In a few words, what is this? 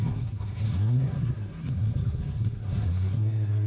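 car engine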